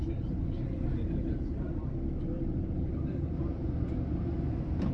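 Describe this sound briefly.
Bus engine and road rumble heard from inside a moving double-decker bus.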